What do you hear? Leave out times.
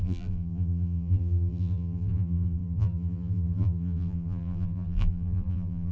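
Motor vehicle driving, its engine running steadily with scattered knocks and rattles.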